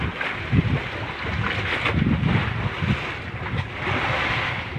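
Wind on the microphone and sea water washing against a fishing boat, with a few soft knocks and a hiss that swells about four seconds in.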